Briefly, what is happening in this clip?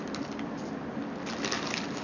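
Clear plastic zip-top bag crinkling and rustling in the hand while dirt is tipped out of it into a bowl, in a run of irregular crackles.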